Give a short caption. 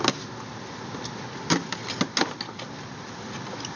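The opened battery case and its stiff insulating sheet being handled: a scatter of short, sharp clicks and clatters of hard plastic and board.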